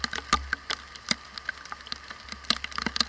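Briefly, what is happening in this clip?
Steady rain heard through an action camera's waterproof housing, with dense, irregular taps of raindrops striking the case itself over a hiss of rain on the ground.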